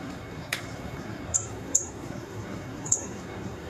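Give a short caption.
Northern cardinal chip notes.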